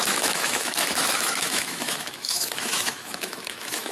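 Crisp crinkling and crunching from a bag of potato chips and the chips being eaten close to the microphone. It is dense at first and thins out after about two seconds.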